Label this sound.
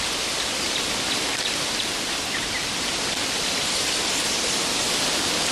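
outdoor ambience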